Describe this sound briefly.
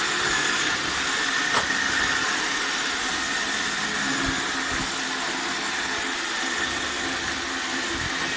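iRobot Roomba 612 robot vacuum running: a steady whir from its vacuum motor and spinning brushes as it moves across a tiled floor, with a few faint clicks.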